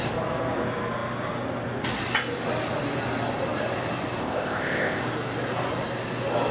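Steady machine-shop noise, a low hum under a high hiss. The hiss drops out for about a second and a half near the start, and a single sharp click sounds about two seconds in.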